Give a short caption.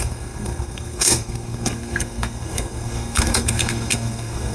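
Light metallic clicks and ticks of a steel feeler gauge set being fanned open and a blade worked into a Harley-Davidson Evolution engine's cam chest to measure camshaft end play.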